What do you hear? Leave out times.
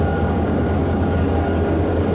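Two EMD SD40-2 diesel locomotives running past at close range.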